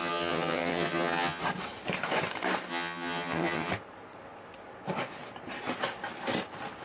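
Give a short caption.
Hands working open a tape-sealed cardboard shipping box.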